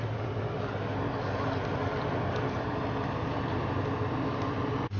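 Steady low mechanical hum with a few held tones over a noisy background. It breaks off abruptly about four and a half seconds in, and a louder low drone follows.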